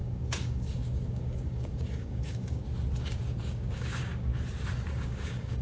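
Paper dollar bills and plastic binder sleeves rustling as cash is handled and slipped into a cash organizer, with a few light clicks, over a steady low hum.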